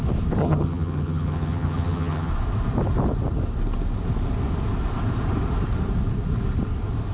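Wind buffeting the microphone of a camera riding on a moving bicycle: a steady, heavy low rumble.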